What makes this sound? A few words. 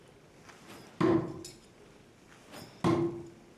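throwing knife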